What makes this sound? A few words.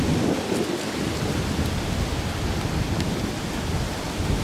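wind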